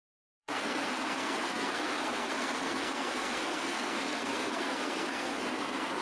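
Steady rush of flowing water, like a stream running, starting suddenly about a second in and cutting off suddenly near the end.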